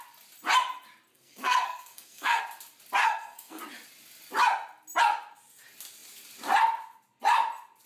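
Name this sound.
dog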